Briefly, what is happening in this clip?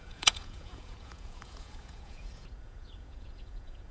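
Wind rumbling on the microphone.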